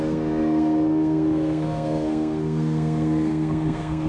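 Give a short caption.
Boat engine running steadily with an even drone.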